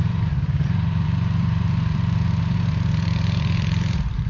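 An engine running steadily at an even speed, a loud low hum, with a brief hiss rising over it about three seconds in.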